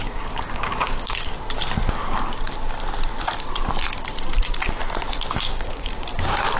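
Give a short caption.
Water dripping.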